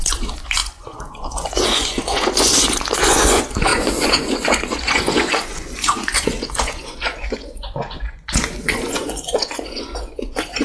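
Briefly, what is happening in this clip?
Close-miked wet chewing and slurping of juicy steamed lamb dumplings eaten by hand, with smacking lips and squelching juice.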